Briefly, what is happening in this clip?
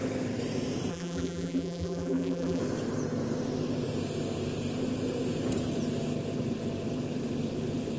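JCB NXT 140 tracked excavator's diesel engine running steadily under work as the boom and bucket shape the slope.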